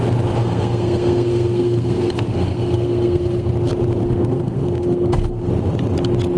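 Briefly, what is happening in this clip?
Ryko Softgloss Maxx rollover car wash's dryer blowers running, heard from inside the car: a steady rush of air with a constant whine.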